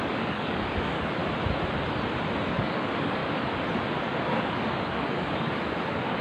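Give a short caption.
Steady, even rushing of river water flowing past the rocks.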